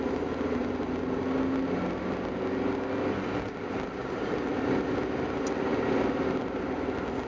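A car driving steadily along a road, heard from inside the cabin: an even engine drone mixed with tyre and road noise.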